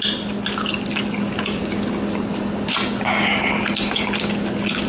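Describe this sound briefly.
King crab leg shell being bitten and pulled apart while eating.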